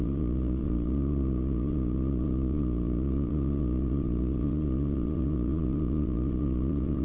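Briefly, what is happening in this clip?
Sport motorcycle engine idling steadily.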